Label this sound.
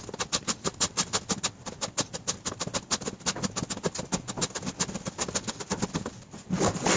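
dough patting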